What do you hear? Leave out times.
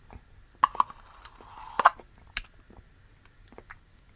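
Close-up sounds of a person eating yogurt with a metal spoon: wet mouth and swallowing sounds with irregular sharp clicks of the spoon against the plastic cup and mouth.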